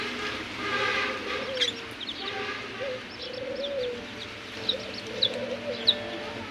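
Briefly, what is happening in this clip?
A flock of young chicks peeping constantly in rapid, high chirps, with lower, softer warbling calls underneath.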